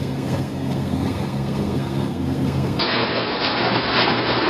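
Pontoon boat's Mercury outboard motor running at a steady cruise, a low even hum under wind and water noise. About three seconds in, the sound cuts abruptly to louder rushing water and wind on the microphone, with the motor hum fainter beneath.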